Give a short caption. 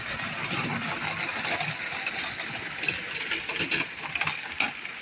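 Two battery-powered Lego trains running on plastic track: a steady whir of their motors and wheels, with scattered clicks and rattles as they roll over the track.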